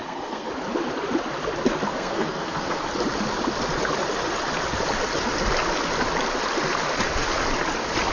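Mountain bike rolling down a trail running with rainwater: a steady rush of flowing water with the tyres splashing through it. Near the end a person calls out in one long held voice.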